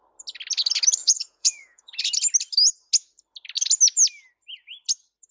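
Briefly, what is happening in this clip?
Southern double-collared sunbird singing.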